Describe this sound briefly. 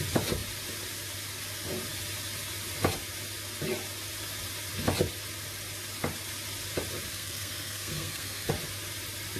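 Bacon frying in a pan with a steady sizzle.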